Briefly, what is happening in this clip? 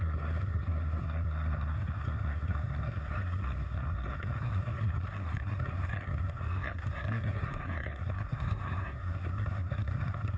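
A racing kart's Honda GX160 single-cylinder four-stroke engine running hard and loud, heard close from on board the kart.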